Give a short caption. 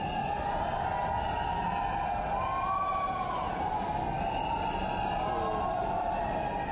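Tunnel boring machine cutterhead grinding: a loud, steady rumbling noise with irregular, wavering high squeals over it.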